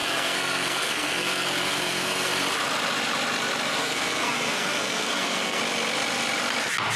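A power tool's motor running steadily at one speed, a constant whine over a noisy hiss. Near the end it gives way to sharp knocks.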